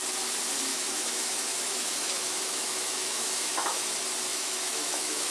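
Chopped onion and tomato sizzling steadily in a frying pan over a gas flame: a base being sautéed for seasoning beans.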